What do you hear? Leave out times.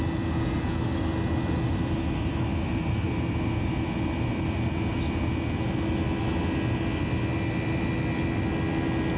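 Boeing 737-800 jet airliner cabin noise: the CFM56 engines and airflow make a loud, steady drone with a constant low hum running through it.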